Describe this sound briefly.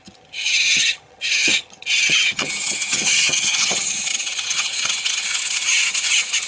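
Plarail Toby toy train's battery gear motor running with the engine upside down, its gearbox whirring loudly as the wheels spin free.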